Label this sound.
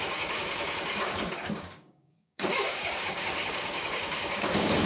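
lawnmower engine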